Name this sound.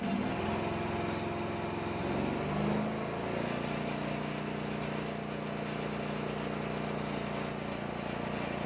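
sawmill engine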